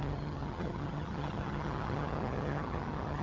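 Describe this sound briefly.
Steady road traffic noise: a continuous low rumble of passing cars.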